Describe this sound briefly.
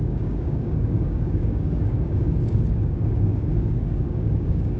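Car driving on a snow-covered highway, heard from inside the cabin as a steady low road and engine rumble.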